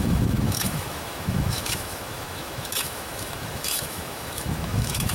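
Habilis Bush Tools Trapper knife shaving wood as it rounds off the end of a bow-drill spindle: short scraping strokes of the blade, about one a second, with a few low rumbles in between.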